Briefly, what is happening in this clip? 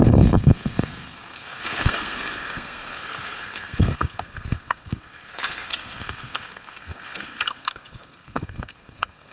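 Wet mud squelching and sloshing as a hand tool is worked into the waterlogged bottom of a dug foundation pit, in irregular bursts mixed with scattered knocks and scrapes.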